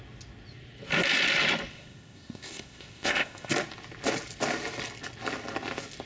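Rubber-powered slingshot crossbow on a band-driven sled firing a 20 mm steel ball: a sudden loud bang about a second in that dies away within about a second as the sled slams into its buffer block. Then a few footsteps crunching on gravel.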